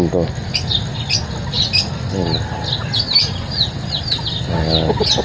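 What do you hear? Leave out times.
Chickens clucking in short bursts, over steady rapid high-pitched chirping from small birds.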